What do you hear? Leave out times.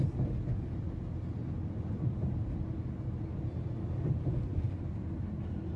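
Intercity coach bus heard from inside the cabin while travelling: a steady low engine and road rumble.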